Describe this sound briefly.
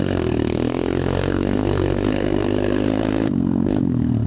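Motocross dirt bike engine, heard close up from an onboard camera, revving hard as it laps a dirt track. The pitch climbs and drops over and over as the rider works the throttle and shifts gears.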